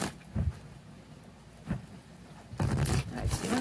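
A deck of oracle cards being shuffled by hand: a short burst of card noise at the start, a couple of light taps, then a longer spell of shuffling near the end.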